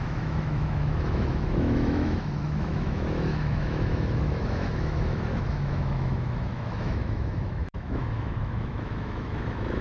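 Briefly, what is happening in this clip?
Single-cylinder four-stroke dirt bike engine running under way, its pitch stepping up and down with the throttle over a steady rush of noise.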